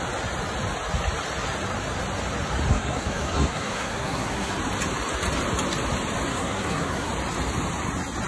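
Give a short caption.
Rain falling steadily, with occasional low rumbles of wind buffeting the microphone.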